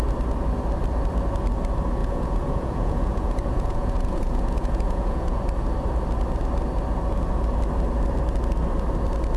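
Steady road noise inside a vehicle cruising on a paved highway: a continuous low rumble of tyres and engine with a faint, even hum above it.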